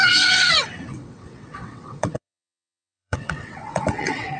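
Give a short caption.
Scattered clicks of a laptop keyboard being typed on.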